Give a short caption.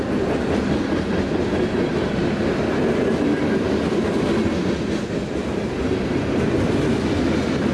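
Freight cars of a mixed freight train rolling past close by: a steady, loud rumble and clatter of steel wheels on the rails.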